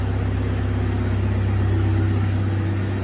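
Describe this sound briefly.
Volkswagen Passat 2.0 CR TDI four-cylinder diesel idling steadily through a 3.5-inch straight-pipe exhaust.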